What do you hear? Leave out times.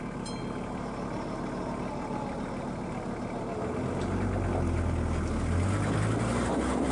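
A level crossing's mechanical warning bell rings in rapid, even strokes.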